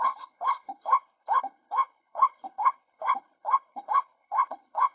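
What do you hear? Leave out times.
Female white-breasted waterhen calling.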